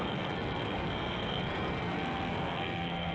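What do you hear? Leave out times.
An R/C Super Cub model plane's motor and propeller run steadily in flight, heard close up from a camera on board.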